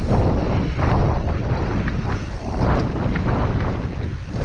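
Wind noise on the microphone of an action camera on a mountain bike riding fast down a dirt trail, with tyre noise over the dirt and short knocks and rattles about once a second as the bike runs over bumps.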